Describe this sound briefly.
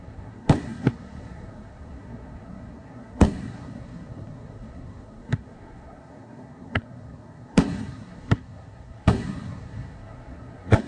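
A 25-shot 3-inch fireworks cake firing.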